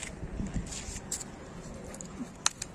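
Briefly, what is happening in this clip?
Scattered clicks and rustling from handling among garden vines.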